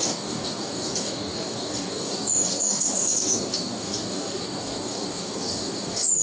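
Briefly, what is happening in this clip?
Tropical rainforest ambience: a steady, pulsing insect chorus.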